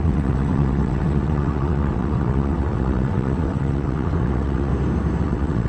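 Diesel farm tractor engines running steadily at work on a pile of chopped sorghum silage, a continuous low rumble.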